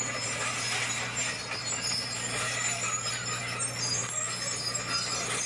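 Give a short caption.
Sumitomo SH210 hydraulic excavator running steadily at working revs while it moves a bucket load of bamboo, a constant engine drone with scattered high squeaks and creaks over it.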